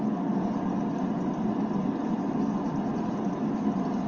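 Cosori Dual Blaze air fryer running at 400°F: a steady hum from its convection fan, with the steak's juices sizzling inside the basket.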